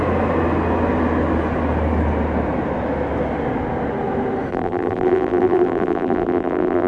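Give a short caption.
Running sound inside a JR East 209 series 500-subseries electric train underground.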